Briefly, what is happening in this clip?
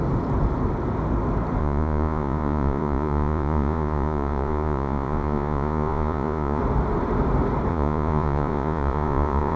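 Steady engine and tyre rumble of a car driving on a city road, heard from inside the cabin through a dashcam microphone, as the car picks up speed.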